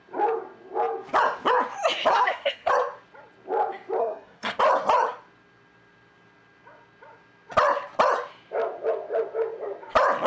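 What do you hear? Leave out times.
A dog barking in repeated bouts of several barks.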